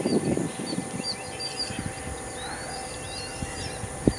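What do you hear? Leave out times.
Small birds chirping over and over in the background, with a faint steady hum underneath.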